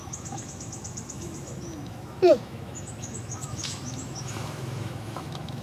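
A small bird singing faintly: two rapid trills of high repeated notes, the second falling away near its end, with one brief louder squeak about two and a half seconds in.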